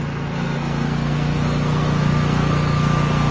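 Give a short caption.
Lawn mower engine running steadily.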